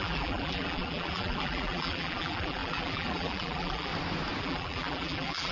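Yellow-collared macaw's beak clicking and tapping on a plastic computer mouse as she bites at it: scattered, uneven clicks, with the loudest one near the end.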